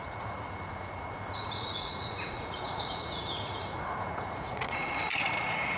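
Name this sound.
bird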